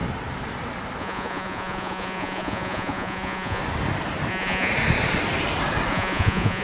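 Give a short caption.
Road traffic: vehicles passing.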